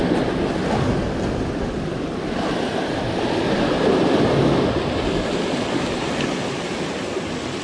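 Ocean surf breaking and washing over a rocky shoreline, with wind buffeting the microphone. The wash swells a little louder about three and a half to four and a half seconds in.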